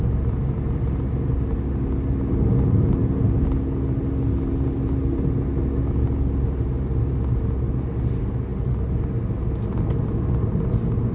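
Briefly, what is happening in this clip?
A car being driven.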